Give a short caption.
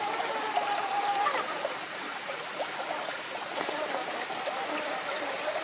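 Stream water running steadily over rock.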